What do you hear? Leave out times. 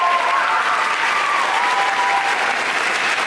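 A large audience applauding.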